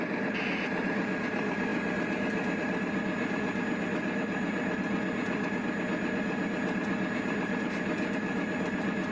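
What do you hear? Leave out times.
Diesel locomotive engine running steadily under a constant high whine, with no rise or fall as the coal train rolls by.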